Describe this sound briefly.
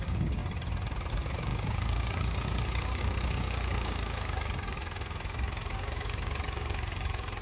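Swaraj 744 FE tractor's three-cylinder diesel engine working hard under load, hauling a heavily loaded trolley through soft sand.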